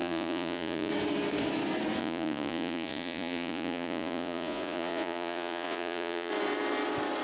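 A pack of superbike racing motorcycles under power, many engine notes overlapping into one steady, gently wavering sound as the whole field runs bunched together through the opening corners.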